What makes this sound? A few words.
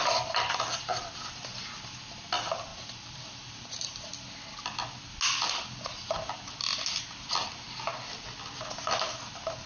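paper cup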